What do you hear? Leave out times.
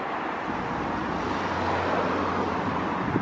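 Steady rumble of a Condor Airbus A330neo's jet engines as the airliner climbs away after takeoff, heard with road traffic.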